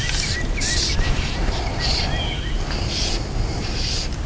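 Small birds calling: a run of short rising chirps in the first second and a half, and a thin whistled note about two seconds in, over a low rumble. Brief soft hisses recur about once a second.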